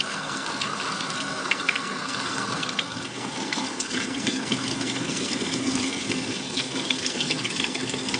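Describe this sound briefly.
Water running steadily, rinsing oxalic acid residue off the wood.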